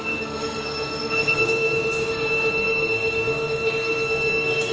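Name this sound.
furnace blower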